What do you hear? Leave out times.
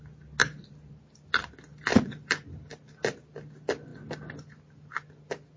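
A person biting and chewing pieces of chalk.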